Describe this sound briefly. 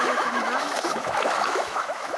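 A crackling patter of many small splashes as tilapia feed at the surface of the pond.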